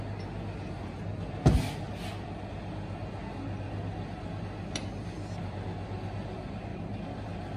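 A sharp knock about a second in, with a smaller one just after and a light click a few seconds later, as a planetary mixer's gear plate is handled and fitted back into the mixer head's housing. A steady low hum runs underneath.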